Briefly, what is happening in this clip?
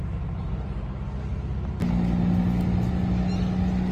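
Heavy truck diesel engine running with a steady low drone.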